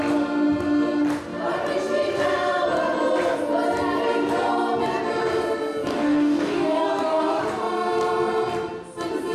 Lithuania, Kuktiskes, at country band fest